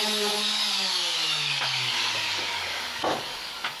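Corded handheld power tool switched off and running down, its motor whine falling steadily in pitch over about two seconds until it dies away. A sharp knock follows a little after three seconds, then a lighter one.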